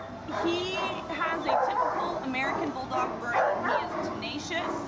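A dog making short, high-pitched, wavering cries again and again.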